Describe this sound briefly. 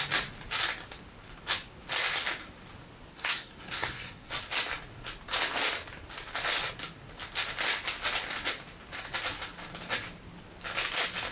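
5x5 plastic speed cube being turned quickly by hand, a faint, fast run of clicking and clacking from its layers, in bursts with short pauses between them.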